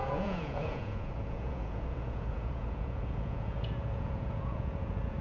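Kawasaki ZX-4RR's 399 cc inline-four, its revs falling in the first second as the bike slows, then idling steadily.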